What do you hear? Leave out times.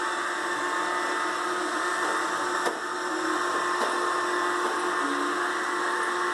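Robot vacuum cleaner running on a tile floor: a steady whir from its suction fan and brush motors, with a few brief clicks.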